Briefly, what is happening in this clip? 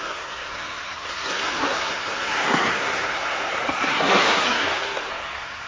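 Small Baltic Sea waves breaking softly on a sandy beach. The surf swells and fades.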